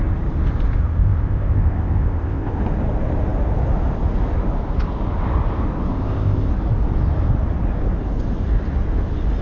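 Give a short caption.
Road traffic and wind rushing on the microphone of a moving bicycle: a steady noise of passing cars.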